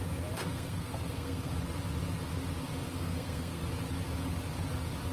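Steady low mechanical hum under a wooden spatula stirring eggplant in a nonstick frying pan, with one sharp knock of the spatula on the pan just under half a second in.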